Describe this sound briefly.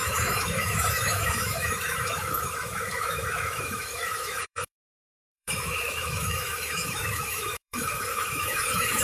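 Heavy rain pouring down in a windy storm, a steady hiss of rain on a flooded street.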